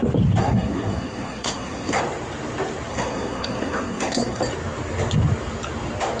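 Eating sounds: irregular sharp clinks of metal forks against plates, with chewing of sticky caramelised banana cue.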